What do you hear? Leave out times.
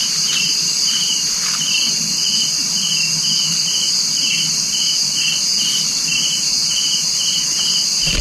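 Night insect chorus.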